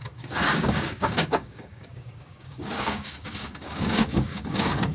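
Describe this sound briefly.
Plywood sheets being shifted and pulled out of a stack.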